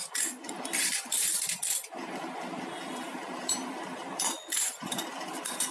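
Small stainless-steel miniature cups and saucers clinking against each other as they are handled and set down: a quick run of metallic clinks, then a few single clinks, over a steady low hum.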